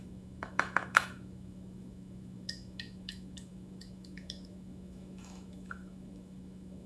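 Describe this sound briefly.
Light, sharp taps on a small glass serum bottle held upside down to knock the thick gel out.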